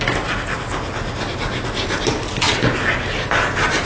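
Fine metal tip of an Art Glitter glue bottle scratching and rubbing across cardstock as a line of glue is laid down. There are a few light clicks a little past the middle.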